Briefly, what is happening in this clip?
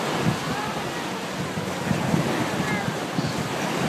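Surf washing steadily onto the shore, with wind buffeting the microphone.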